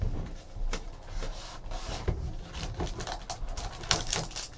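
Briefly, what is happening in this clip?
Hands opening a cardboard trading-card hobby box and tearing open a foil card pack.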